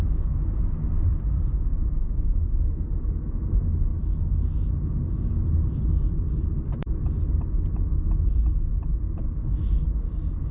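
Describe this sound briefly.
Steady low rumble of a car being driven along a road, heard from inside the cabin: tyre and engine noise, with faint scattered clicks.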